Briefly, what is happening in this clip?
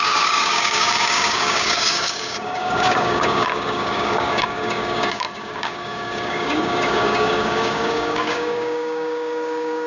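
A bandsaw running and resawing a wooden board on edge, the blade cutting steadily through the wood over the motor's steady tone. Later the cutting turns rougher and uneven.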